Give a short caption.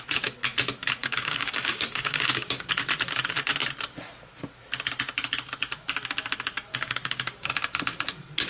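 Typing test on a Womier K98 mechanical keyboard with an all-acrylic case and stock Gateron Brown tactile switches: rapid continuous keystrokes, light-pitched and clacky for lack of sound-dampening material, with the stabilizers rattling.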